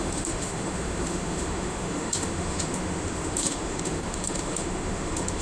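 Scattered small plastic clicks and taps from an S.H.Figuarts Shinkocchou Kamen Rider Gatack action figure as its arm and shoulder joints are moved by hand. The sharpest click comes nearly two and a half seconds in, over a faint steady hiss.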